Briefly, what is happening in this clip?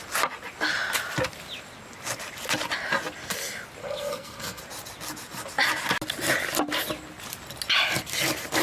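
Large knife shaving the rind off a pineapple: rasping strokes through the tough skin, with sharp knocks of the blade against a wooden board several times.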